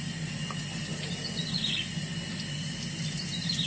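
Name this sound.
bird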